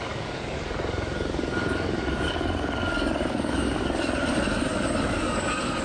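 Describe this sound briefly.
A pair of Westland Gazelle HT3 helicopters flying a display, their Astazou turboshaft engines and fenestron ducted tail rotors giving a high whine over a steady rotor rush.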